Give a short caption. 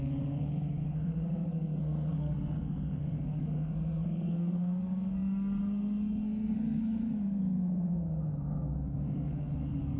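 Racing kart engine heard onboard at speed through a lap. Its pitch climbs and holds high on the straights.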